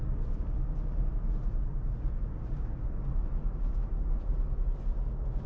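Wind buffeting the microphone: a loud, steady low rumble that flutters rapidly in level.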